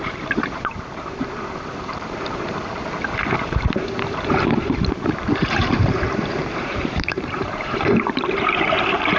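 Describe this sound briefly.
Muffled water noise picked up by a camera held underwater: a steady hiss with bubbling and many scattered knocks and clicks.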